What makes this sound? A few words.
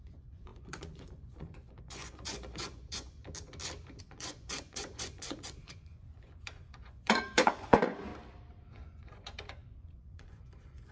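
ratchet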